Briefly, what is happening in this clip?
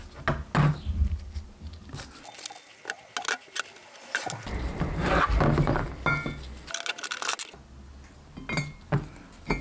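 Hand work on a rusty VW T25 Syncro brake caliper on a bench: a steel pick scraping in the piston bore to lift out the piston seal, and irregular knocks and clunks as the caliper is handled and set down.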